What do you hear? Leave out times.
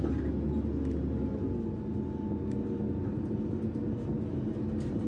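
Cabin noise of a Karsan Bredamenarinibus Avancity+ L CNG city bus under way: a steady engine and drivetrain rumble with a whine that glides up and down in pitch as the bus speeds up and slows, and occasional rattles and clicks from the body.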